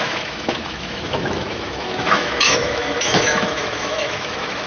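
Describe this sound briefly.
Pork curry sizzling in a metal pot as a silicone spatula stirs it, with scattered clinks and knocks of the spatula against the pot.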